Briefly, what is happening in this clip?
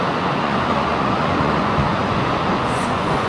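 Common guillemot colony on a sea cliff.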